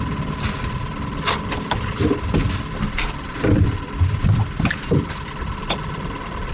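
Irregular clicks and knocks of a fishing rod and reel being handled on a boat while re-rigging and casting, with two dull thumps a little past the middle.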